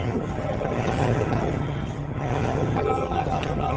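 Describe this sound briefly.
Busy outdoor location sound: crowd chatter and scattered voices over a steady low rumble of vehicles.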